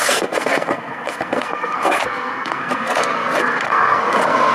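Scraping and sharp irregular clicks as a sheet of roofing is handled and pushed into place by hand. The scraping grows steadier in the second half.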